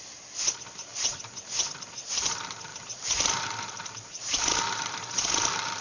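Compressed-air-powered 3D-printed Wankel engine starting up: a hiss of air building, then a string of sharp exhaust puffs, roughly one to two a second, as the rotor spins up. A thin whine joins about halfway through.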